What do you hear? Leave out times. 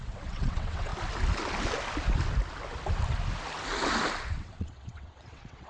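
Small waves washing up onto a sandy shore.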